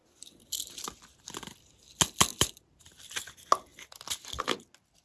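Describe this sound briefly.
Small plastic bottles and pots handled by hand, with irregular sharp clicks and crinkly rustling as sequins and glitter are shaken out onto slime.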